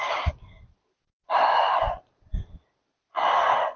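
A woman's quiet, forceful breaths, three of them about every second and a half, with the effort of a core exercise.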